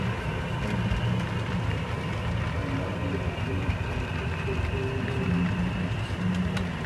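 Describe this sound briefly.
HO scale model freight train running past: a steady mechanical hum and high whine over a continuous low rumble.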